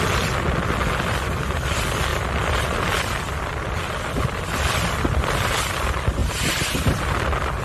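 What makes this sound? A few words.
wind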